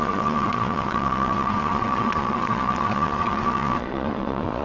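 Boat's outboard motor running at idle: a steady hum with a steady high whine. The whine and hiss drop away about four seconds in while the low hum carries on.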